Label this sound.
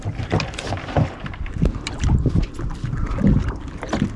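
fishing tackle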